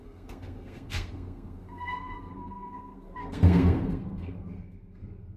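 Lift car's automatic sliding doors closing. A steady beep sounds for over a second partway through, and the doors shut with a heavy thud about three and a half seconds in.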